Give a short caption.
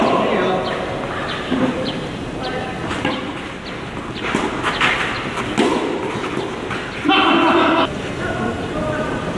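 Tennis ball struck back and forth by rackets in a doubles rally.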